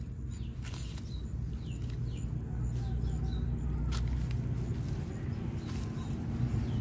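A steady low rumble, with a few short, falling bird chirps a couple of seconds in and brief rustles of grass as a dog noses through it.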